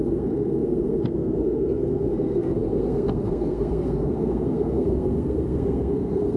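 Street luge wheels rolling over asphalt at speed: a steady rumble, with two faint ticks about one and three seconds in.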